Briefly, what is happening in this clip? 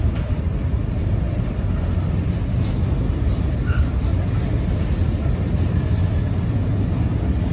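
Container freight train's wagons rolling past close by.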